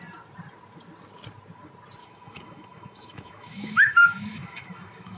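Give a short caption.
Budgies in a nest box.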